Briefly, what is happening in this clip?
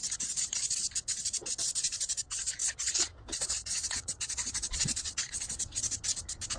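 Rapid, irregular scratchy rubbing.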